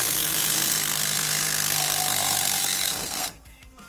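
Makita cordless impact driver hammering steadily on its fourth power setting as it drives a screw, stopping about three and a half seconds in.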